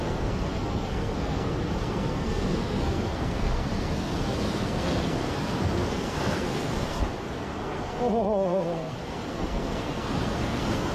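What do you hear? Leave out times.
Surf washing on the shore, with wind buffeting the microphone, as a steady rushing noise.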